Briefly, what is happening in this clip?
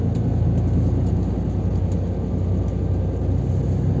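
Scania R500 truck's diesel engine running while driving, with tyre and road noise, heard from inside the cab.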